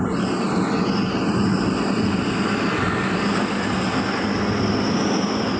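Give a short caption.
Engine drone and road noise of a vehicle driving steadily at speed, heard from inside the cab, with a faint high whine that comes and goes.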